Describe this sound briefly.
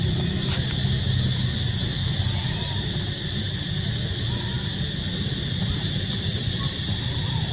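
A steady, shrill chorus of insects drones throughout over a low rumble, with faint short squeaks now and then.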